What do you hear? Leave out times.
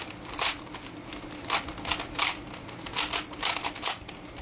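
A 3x3 Rubik's cube being turned fast in a speedsolve.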